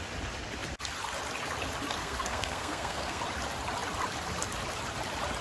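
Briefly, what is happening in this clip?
Small woodland creek running over its bed, a steady trickling rush of water.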